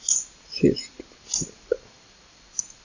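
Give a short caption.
Computer keyboard keys pressed one at a time.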